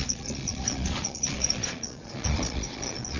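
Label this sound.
insect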